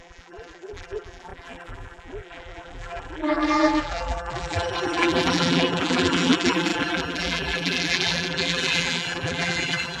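ChME3 diesel shunting locomotive gives a short horn blast about three seconds in, then passes close by with its diesel engine running and its wheels clattering on the rails. It is loudest about five to six seconds in, then fades as the wagons roll away.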